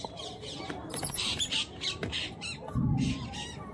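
Rapid high-pitched squeaky chirps, many in quick succession, with a dull low thump about three seconds in.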